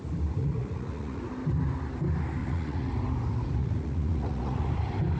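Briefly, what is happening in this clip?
A car driving past on the street.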